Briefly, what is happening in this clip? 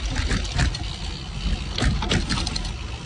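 Cervelo Aspero gravel bike on 47 mm tyres riding fast down a dirt singletrack: a steady rush of air and tyre noise, with many short clacks and rattles as the bike goes over bumps and roots.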